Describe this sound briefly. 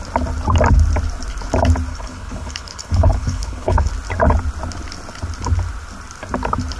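Underwater recording of spearfishing gear.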